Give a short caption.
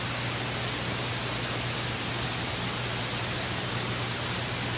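Steady hiss with a low, even hum: a recording's noise floor, with no voices or distinct sounds.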